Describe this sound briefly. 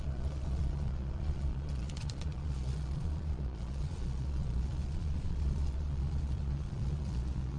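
Road noise inside a moving car on wet pavement: a steady low rumble of engine and tyres.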